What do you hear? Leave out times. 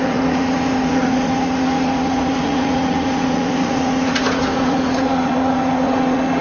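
Hydraulic pump unit of a Pines AD 35 CNC tube bender running with a steady hum, with four sharp clicks spread through it.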